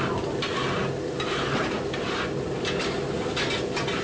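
Gopchang (pork intestines) and vegetables sizzling on a flat steel griddle, stir-fried and scraped in repeated strokes of metal spatulas.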